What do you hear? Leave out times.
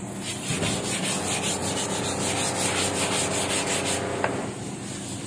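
A brush scrubbing wet outdoor tiles to lift soaked paint drips.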